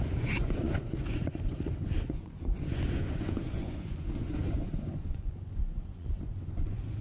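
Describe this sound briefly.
Wind buffeting the microphone in a constant low rumble, with scattered clicks and knocks from handling the rod, lure and fish.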